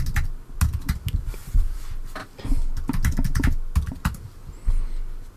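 Typing on a computer keyboard: irregular runs of key clicks with short pauses between them.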